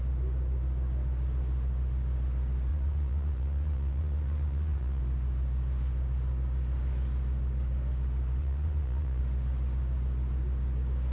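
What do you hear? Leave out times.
Boat engine running steadily underway, a deep even drone heard from on board.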